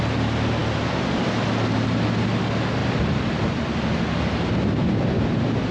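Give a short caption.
A low engine hum, steady but coming and going, under a constant loud rushing noise.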